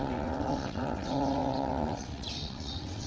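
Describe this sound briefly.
A kitten giving long, drawn-out, steady-pitched calls while wrestling with another kitten. There are three calls.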